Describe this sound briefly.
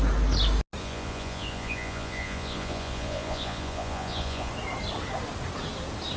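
Small birds chirping, with repeated short high calls that slide down in pitch and some lower chirps.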